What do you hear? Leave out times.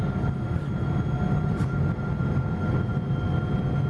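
Boeing 777-200 cabin noise on descent: the jet engines and rushing air make a steady deep rumble, with a few faint steady whining tones over it.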